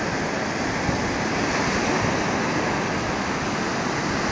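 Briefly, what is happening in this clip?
Surf breaking offshore and washing up a sandy beach: a steady, continuous rush of waves.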